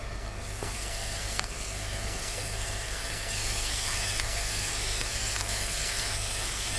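Hot fat sizzling in a frying pan with whole prawns frying in it. The sizzle swells about a second in and gets louder again midway.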